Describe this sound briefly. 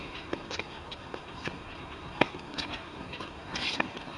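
Tennis rally on an outdoor hard court.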